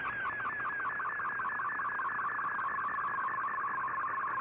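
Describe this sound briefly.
MFSK digital-mode picture transmission from the Shortwave Radiogram broadcast, received on an Icom IC-R8600 shortwave receiver.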